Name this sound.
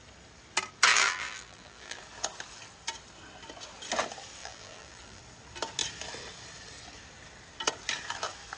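stirring pot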